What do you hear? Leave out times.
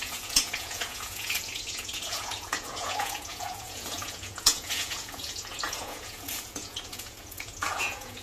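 Peeled hard-boiled eggs sizzling in hot oil in a metal kadai, with a metal ladle scraping and clicking against the pan now and then as the eggs are turned.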